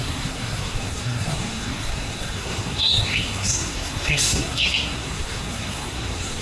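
Steady rushing noise of open air, with a few short, high bird chirps between about two and a half and four and a half seconds in.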